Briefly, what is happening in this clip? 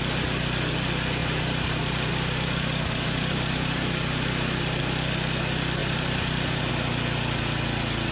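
The single-cylinder engine of an 8 hp Tecumseh snowblower running steadily on a newly fitted replacement carburetor, at an even speed without surging or hunting.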